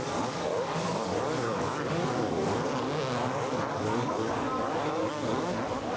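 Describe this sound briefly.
Several two-stroke supercross motorcycles racing together, their engines revving up and down at overlapping pitches.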